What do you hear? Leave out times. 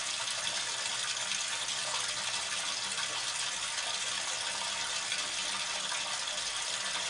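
Bathtub faucet running at a steady flow, the water pouring with an even, unchanging rush.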